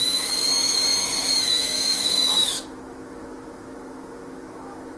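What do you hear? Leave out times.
Z scale model locomotive motors whining high-pitched as the locos run along the track.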